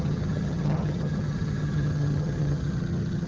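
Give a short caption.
Motorcycle engine running loud and close at low speed, its revs rising and falling a few times.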